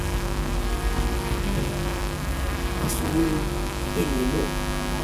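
Steady electrical hum with a dense stack of buzzing overtones in the audio chain, with a faint voice briefly about two-thirds of the way in.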